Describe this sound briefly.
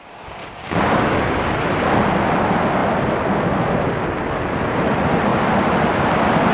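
Rumbling rush of airflow and motor noise picked up by a Multiplex Solius RC glider's onboard camera in flight.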